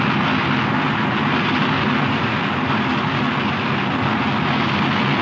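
Steady, even roar of the Zenit-3SL rocket's first-stage RD-171 engine during ascent, with its propulsion running nominally.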